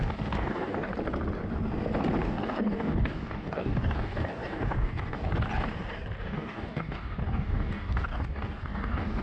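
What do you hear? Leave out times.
E-mountain bike rolling downhill over a rough cobbled stone trail: constant wind rumble on the microphone with a dense clatter of tyres and bike knocking over the stones.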